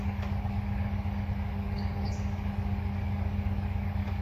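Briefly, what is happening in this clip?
Engine of the mast lifter holding and lowering a scrap van, running with a steady low hum.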